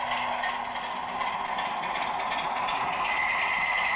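Model Class 25 diesel locomotive's older ESU sound decoder playing diesel engine sound through its small onboard speaker as the loco runs along the track, a thin sound that is not wonderful by today's standards. A steady high whine joins about three seconds in.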